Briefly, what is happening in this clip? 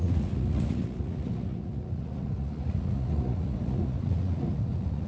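MAZ 103.485 city bus with a Mercedes-Benz engine and Allison automatic gearbox, heard inside the cabin near the rear door while driving: a steady low engine and road rumble with a thin tone that comes and goes.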